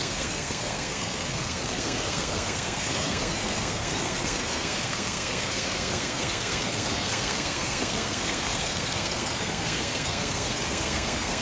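Flash-flood torrent of muddy water rushing and churning through a street, a loud, steady rush without a break.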